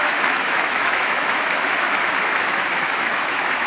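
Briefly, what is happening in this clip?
A large crowd applauding, many people clapping at once in a steady ovation.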